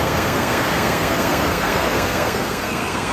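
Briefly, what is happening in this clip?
Steady rushing of water from shallow-pool fountain jets, mixed with the general din of an indoor water park and faint distant voices.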